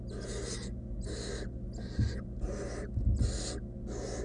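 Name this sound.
barn owl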